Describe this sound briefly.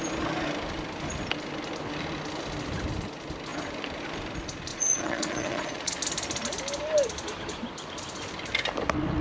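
Outdoor riding noise of rushing wind and passing road traffic.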